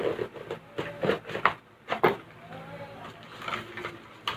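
Small cardboard box being opened by hand, with the lid sliding off and the paper wrapping inside rustling. It comes as a quick string of short scrapes and taps in the first couple of seconds, then a few more near the end.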